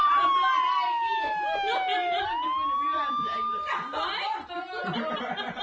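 A siren wailing. Its tone holds high, slides slowly down over about two seconds, sweeps back up and holds again, then stops about four seconds in, with laughter and chatter under it.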